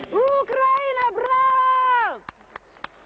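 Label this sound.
announcer voice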